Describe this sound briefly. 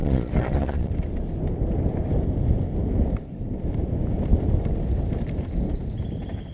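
Downhill mountain bike riding fast down a dirt forest trail: tyres rumbling over the ground, with short rattles and knocks from the bike over bumps and wind noise on the microphone.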